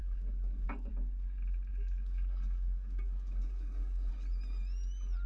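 Steady low rumble with a hiss of water spraying from hand-pumped tube water cannons, a sharp knock about half a second in, and a child's high shout near the end.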